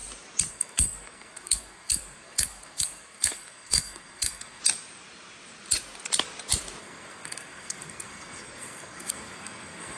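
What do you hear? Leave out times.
A knife cutting into a green wooden stick.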